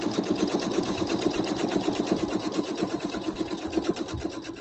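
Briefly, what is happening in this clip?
Pfaff sewing machine free-motion quilting through a padded quilt.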